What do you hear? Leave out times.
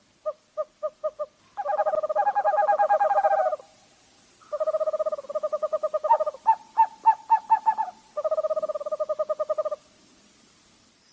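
Owl calls.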